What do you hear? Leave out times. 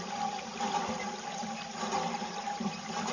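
Water running from the spout of a miniature hand pump into a small bucket as its handle is worked, over a steady hum.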